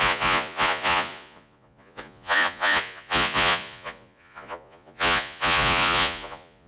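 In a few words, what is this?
power tool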